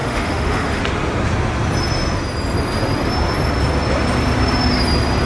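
Steady rumble of city traffic and rail noise at a subway exit, with a thin high metallic squeal that sets in about one and a half seconds in and holds.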